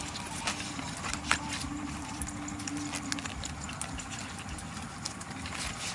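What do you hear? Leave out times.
Crinkling of a large leaf wrapping and the scrape of string as a leaf-wrapped bundle is tied and pressed by hand, heard as scattered short crackles and clicks. Under it a steady low rumble.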